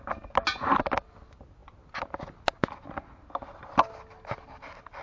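Metal hand tools and parts clicking and knocking in scattered sharp strikes, the loudest about four seconds in.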